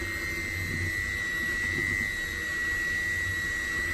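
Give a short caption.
Electric mixer running steadily at low speed, beating pukis cake batter, with a high, even motor whine.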